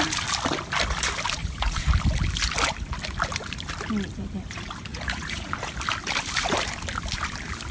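Splashing and sloshing of bare feet and hands moving through shallow muddy water, in small irregular splashes.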